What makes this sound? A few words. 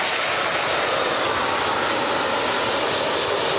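jet airliner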